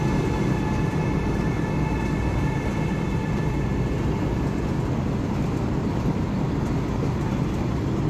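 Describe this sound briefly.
Locomotive running steadily, a continuous low hum.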